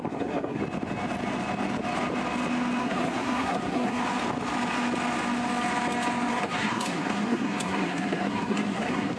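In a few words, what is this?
freight train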